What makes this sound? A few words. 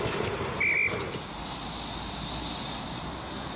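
steam train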